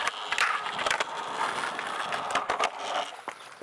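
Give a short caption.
Skateboard wheels rolling over concrete, with many sharp clacks from the board.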